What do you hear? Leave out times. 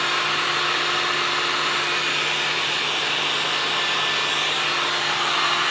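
Hot air gun blowing steadily: a constant rush of air over a low motor hum.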